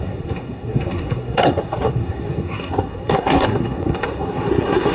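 Handling noise from circuit boards and wires being moved about inside a metal amplifier chassis, with a sharp knock about one and a half seconds in and a cluster of knocks around three and a half seconds, over a low steady rumble.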